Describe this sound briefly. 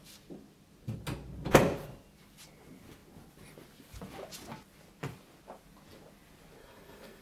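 A few separate knocks and thuds, probably from a door.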